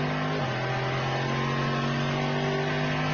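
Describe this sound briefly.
Corvette C6.R GT race car's V8 running at racing speed, its pitch rising and stepping with gear changes.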